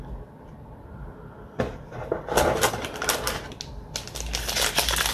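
Crinkling and rustling of plastic and foil packaging as a trading-card booster pack is taken from its bag and opened. It starts about one and a half seconds in, after a quiet opening, and goes on in irregular crackles with a brief pause about three and a half seconds in.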